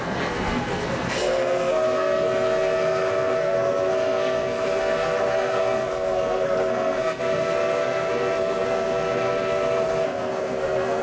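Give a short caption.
Steam locomotive running.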